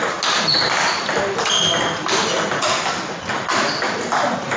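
Table tennis rally: the ball clicking back and forth off the paddles and the table, about two hits a second, some bounces leaving a short high ringing ping.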